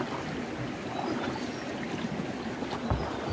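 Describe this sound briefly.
Shallow rocky stream flowing and trickling, with scattered splashes and knocks as someone wades through the water.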